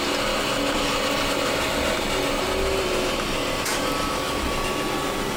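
3D printer stepper motors whirring, a steady hum of tones that shift pitch in short steps as the print head and bed move, with a single sharp click about four seconds in.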